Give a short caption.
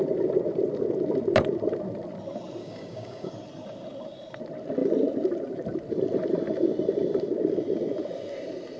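Underwater sound of a scuba diver breathing through a regulator.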